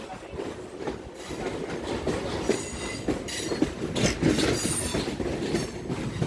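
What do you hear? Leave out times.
Mumbai suburban local train (an electric multiple unit) running along the track, heard from an open carriage doorway.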